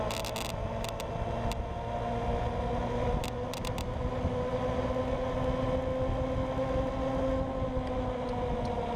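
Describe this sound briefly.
Honda Ruckus scooter engine running under way.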